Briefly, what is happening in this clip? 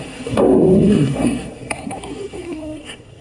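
Children's voices calling out.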